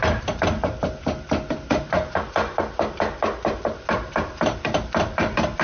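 Wooden spatula chopping ground beef against the bottom of a cast-iron skillet: a rapid, even run of knocks, about four a second, each with a short ring from the pan, as the browning meat is broken up.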